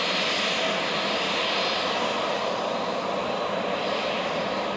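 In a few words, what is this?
jet engine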